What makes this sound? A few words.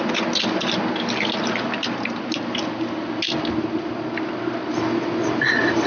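tire valve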